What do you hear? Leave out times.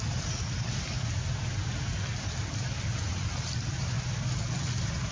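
Steady low rumble and even hiss of outdoor background noise, with scattered faint crackles.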